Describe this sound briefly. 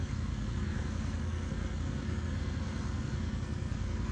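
Quad (ATV) engine running at a steady speed, loud and close, with no revving up or down.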